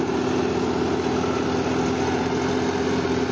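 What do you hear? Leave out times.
Diesel engine of a small tractor running steadily under heavy load as it tows a combine harvester by a cable, straining hard enough to lift its front wheels.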